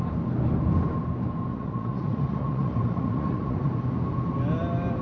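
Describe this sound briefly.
Steady low rumble of a car travelling at highway speed, heard from inside the vehicle: tyre and engine noise.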